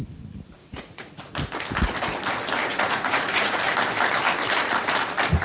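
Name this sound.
applause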